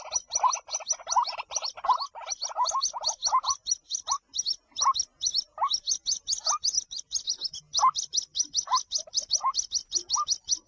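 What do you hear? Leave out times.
White-breasted waterhen chicks calling for their mother.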